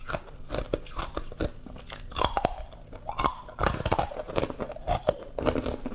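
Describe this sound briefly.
Hard, clear ice being bitten and chewed: a continuous, rapid run of sharp crunches and cracks.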